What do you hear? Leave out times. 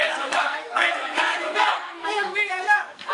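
Cheering squad of many voices chanting and yelling together, with frequent sharp clicks of claps or hand-held sticks.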